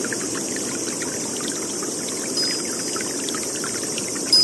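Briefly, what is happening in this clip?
Steady rush of running water, with short high chirping tones now and then and a few brief louder swells.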